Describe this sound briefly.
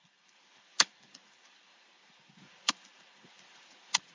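Computer keyboard keys clicking as text is typed.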